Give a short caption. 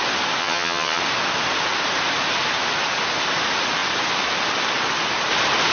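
Steady rain falling, an even hiss.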